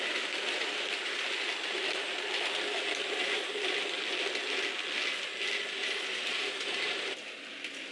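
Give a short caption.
Model railway goods train of vans and wagons rolling along the track: a steady rolling hiss peppered with light clicks from the wheels.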